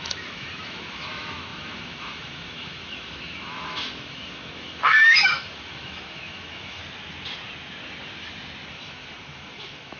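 Domestic geese honking: one loud honk a little past halfway, a fainter honk about a second before it, and a few soft calls near the start.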